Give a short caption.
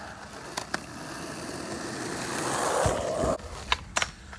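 Skateboard on a concrete skatepark: urethane wheels rolling.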